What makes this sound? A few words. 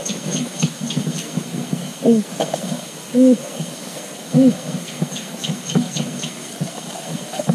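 hooting call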